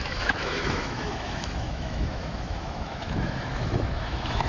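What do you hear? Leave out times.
Wind buffeting the microphone over a low rumble of skateboard wheels rolling on concrete.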